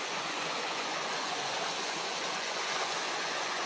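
Steady rush of water from a small waterfall spilling over rocks into a stream.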